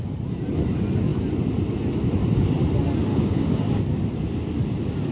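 Surf breaking and washing up the sand, mixed with wind buffeting the microphone as a low rumble; it grows louder about a second in.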